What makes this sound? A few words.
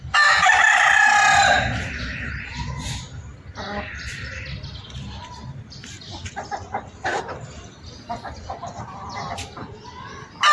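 chicken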